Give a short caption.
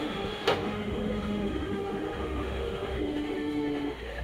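Doosan DX140W wheeled excavator's diesel engine running under hydraulic load as the machine swings and works its boom.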